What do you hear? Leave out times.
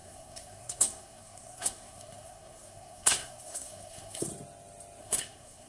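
Irregular clicks and knocks of things being handled.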